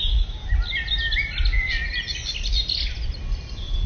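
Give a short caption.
Dawn chorus of many small birds singing and calling over one another, with wind buffeting the microphone as a gusty low rumble.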